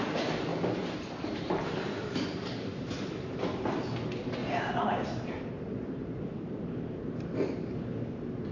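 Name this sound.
footsteps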